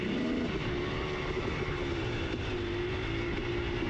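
Dirt bike engine running under way on a trail, heard from the bike itself, holding a fairly steady pitch with small rises and dips as the throttle is worked, over a rough rushing noise.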